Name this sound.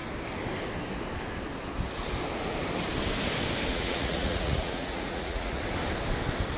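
ocean waves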